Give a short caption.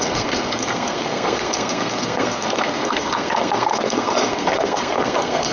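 Hens pecking kibble from a steel dog bowl alongside a feeding dog: rapid, irregular clicks and taps of beaks and food on metal.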